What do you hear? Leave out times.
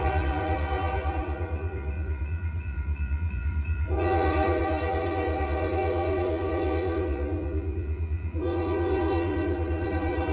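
Union Pacific diesel locomotive's air horn sounding long blasts for a grade crossing.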